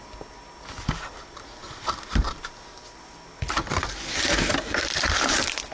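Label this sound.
card packs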